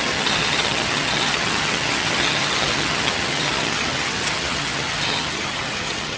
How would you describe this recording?
Sounds heard on the Tree Trail at Lost Bridge West State Recreation Area, Andrews, IN. Recorded using a Zoom H1n recorder. Part of an Indiana Arts in the Parks Soundscape workshop sponsored by the Indiana Arts Commission and the Indiana Department of Natural Resources.